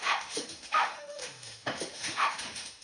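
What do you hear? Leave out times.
Several pugs barking and yipping excitedly in short, quick bursts, typical of dogs waiting for their food.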